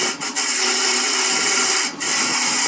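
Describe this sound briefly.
Wood lathe spinning a glued-up wooden vase blank while a hand-held turning tool cuts into it.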